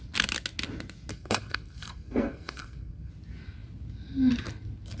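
Crisp clicks and crinkles of a thin plastic drink cup and its clear dome lid being handled. A brief low hum of a voice comes about four and a half seconds in.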